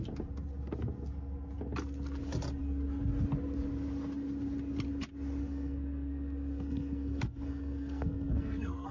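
A steady low hum runs throughout, briefly dropping out about five seconds in. Over it come scattered knocks, clicks and rustles of someone moving about inside a camper van.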